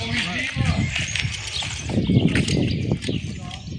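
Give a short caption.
A group of people talking among themselves outdoors, indistinct and at a distance.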